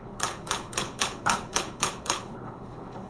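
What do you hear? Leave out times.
Smith Corona electric typewriter typing.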